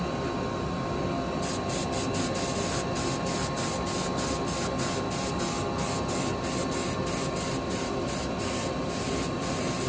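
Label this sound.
airbrush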